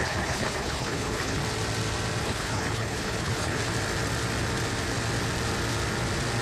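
Royal Enfield Continental GT 650's 648 cc parallel-twin engine running steadily at high revs, held open on a top-speed run at about 170 km/h, with wind rushing past.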